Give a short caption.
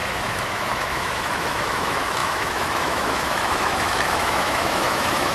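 Fountain jets splashing into a water basin.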